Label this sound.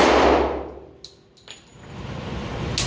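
pistol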